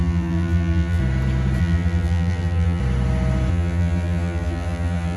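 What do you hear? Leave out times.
A heavy machinery engine running at a steady, unchanging speed as a constant low drone, while a crane holds a fibreglass pool shell in the air.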